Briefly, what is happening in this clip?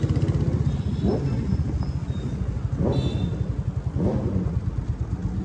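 Kawasaki Z900 inline-four with a Racefit aftermarket exhaust, heard from the rider's seat: running at low revs with a few short sharp blips for the first two-thirds. After an abrupt break.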